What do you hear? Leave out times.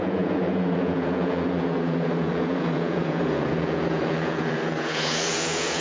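Three speedway bikes racing around a shale track, their single-cylinder 500 cc methanol-fuelled engines running loud and hard.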